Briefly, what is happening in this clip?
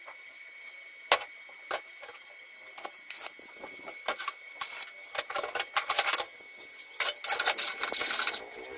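Steel parts being handled on a steel work table.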